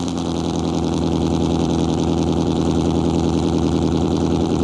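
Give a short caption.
Straight-piped 2015 Ford Mustang GT's 5.0 Coyote V8 idling loudly through open dual exhausts after a cold start.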